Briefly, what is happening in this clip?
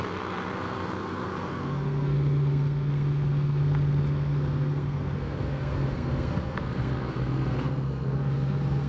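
A Sopwith 1½ Strutter replica biplane's piston engine and propeller running at full power on its takeoff run.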